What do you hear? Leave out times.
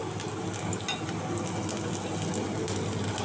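Pakoras deep-frying in hot oil in a wok.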